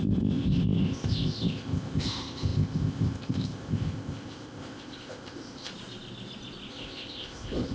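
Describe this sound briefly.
Small birds chirping on and off.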